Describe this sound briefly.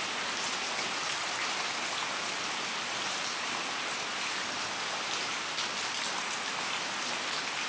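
Steady rain falling on garden leaves and plants: an even hiss with many scattered, sharper ticks of single drops landing close by.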